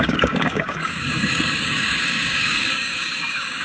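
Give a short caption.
A scuba diver's regulator breathing underwater in a slow, even cycle.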